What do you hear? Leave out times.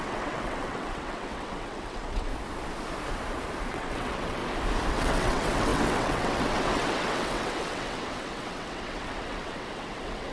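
Ocean waves washing in.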